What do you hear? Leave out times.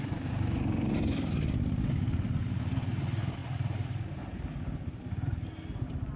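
Motorcycle engine running steadily while riding along a road.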